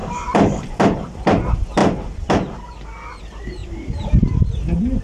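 Hammer blows nailing down a corrugated slate roof sheet: six sharp strikes, about two a second, that stop about halfway through. After them a chicken clucks faintly, with small chirps.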